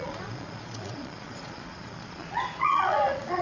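A dog whining and yipping: a short high whimper at the start, then a run of louder high-pitched yelps and whines from about two and a half seconds in.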